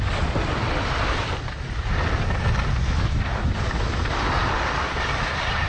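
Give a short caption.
Wind rumbling on the microphone of a skier going downhill, with the hiss of skis on snow swelling and fading with each turn.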